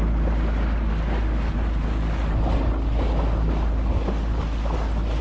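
Boat outboard motor running steadily under way, with water rushing along the hull and wind buffeting the microphone; the wind rumble is the loudest part.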